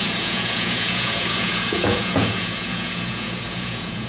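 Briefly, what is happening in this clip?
Water poured into a hot steel pot of frying chicken and masala, hissing and sizzling.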